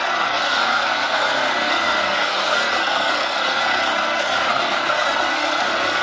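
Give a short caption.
Airbus ACH145 D3 five-bladed helicopter running on the ground with its main rotor turning, giving a steady turbine and rotor sound with a high whine held at one pitch.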